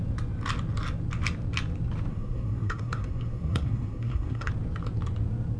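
Irregular light plastic clicks and taps, as of Beyblade tops and a launcher being handled and set up, over a steady low hum.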